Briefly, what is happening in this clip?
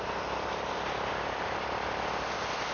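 C58 239 steam locomotive approaching while working hard, its exhaust and running noise growing steadily louder as it nears.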